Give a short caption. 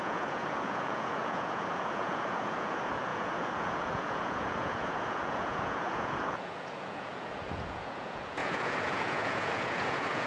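Rushing river water pouring over a low rock ledge in small cascades, a steady hiss of falling water.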